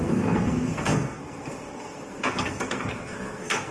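Front door being locked by hand: a sharp click about a second in, a quick run of small clicks and rattles around the middle, and a louder click near the end as the lock is set.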